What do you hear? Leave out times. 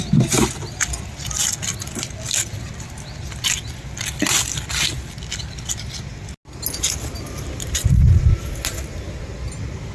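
Scattered rustles and light clicks of bitter gourd vines and dry leaves being handled.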